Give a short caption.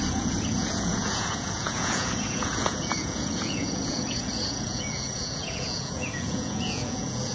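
Field insects, crickets or cicadas, keeping up a steady high trill with repeated chirping.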